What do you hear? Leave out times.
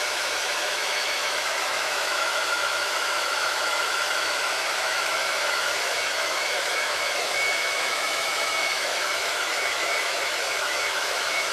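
Handheld hot-air dryer blowing steadily on fresh touch-up paint to dry it, with a faint high whine over the whoosh.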